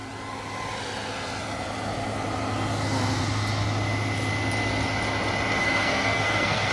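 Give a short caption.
Diesel engines of a Case IH tractor pulling a grain cart and a Case IH combine harvester running in a wheat field. They grow steadily louder as the machines pass close by.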